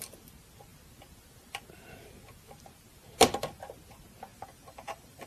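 Small clicks and scrapes of a ROM chip being worked loose from its socket on a TRS-80 Model 3 mainboard, with a sharper cluster of clicks about three seconds in.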